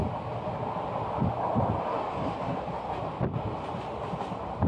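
Passenger train running at speed, heard from a coach window: a steady rush of wind and rolling rumble, with a few irregular thuds as the wheels strike rail joints.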